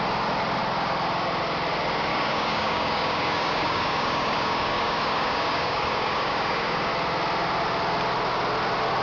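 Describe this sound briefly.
A 1970 Cushman Trackster's Onan four-stroke engine running steadily at idle.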